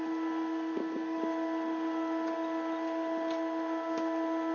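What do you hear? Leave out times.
Arezzo microwave oven running.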